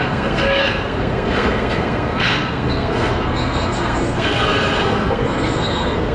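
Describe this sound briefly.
Orange metal chairs being dragged and scraped across a tiled floor in several short, rattling bursts, over the steady hubbub of a busy indoor food court.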